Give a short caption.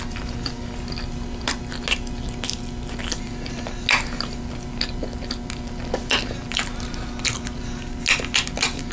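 Close-miked chewing of food, with irregular wet clicks and smacks of the mouth and lips. A faint steady hum runs underneath.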